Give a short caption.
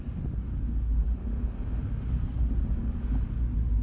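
Wind rumbling over the action camera mounted on a Honda SH 125i scooter, mixed with the scooter's single-cylinder engine and tyre noise while riding through city streets.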